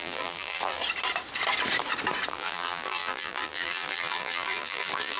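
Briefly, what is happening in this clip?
A spoon stirring and scraping in metal camp cookware.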